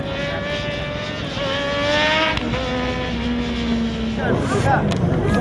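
Racing motorcycle engine at high revs, its pitch climbing and then dropping sharply just under two and a half seconds in, then holding a lower steady note. Voices take over near the end.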